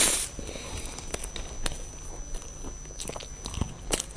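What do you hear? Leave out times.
Close-up mouth sounds of someone biting into and chewing a sesame-topped, cream-filled bread roll. Sharp wet clicks and soft crunches run throughout.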